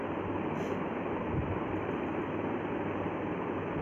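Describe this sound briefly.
Steady, even rushing background noise that holds at one level throughout, with no speech.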